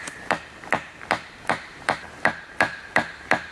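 About ten sharp, evenly spaced blows, roughly two and a half a second, of a hammer driving a felling wedge into the saw cut at the base of a western hemlock, each strike ringing briefly.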